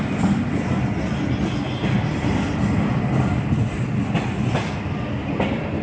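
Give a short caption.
Passenger coaches of a moving train running over the rails with a steady rumble, the wheels clicking over rail joints at irregular intervals.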